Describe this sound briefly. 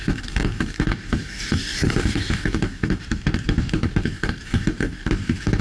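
Fireworks barrage.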